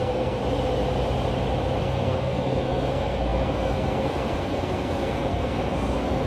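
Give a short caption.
Tobu 9000 series electric train running through the Yurakucho line tunnel, heard from inside the car: a steady rumble of wheels and motors with a low hum.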